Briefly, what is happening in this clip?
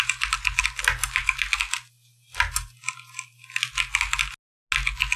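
Typing on a laptop keyboard.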